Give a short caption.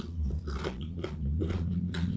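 Close-miked ASMR eating: a person biting and chewing chicken and fried tofu, with many short crunches and wet mouth clicks.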